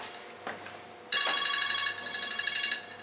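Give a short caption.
Mobile phone ringtone from inside a microwave oven with its door left open, so the call gets through.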